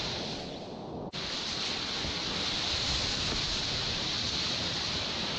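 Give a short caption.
Loud, steady rush of whitewater rapids heard from a kayak running them.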